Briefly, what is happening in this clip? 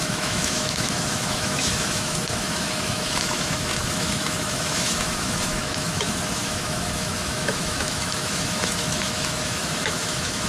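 Sliced ham sausage sizzling and spitting in a wok over a small wood-burning camp stove, with frequent crackling pops and a steady hum underneath.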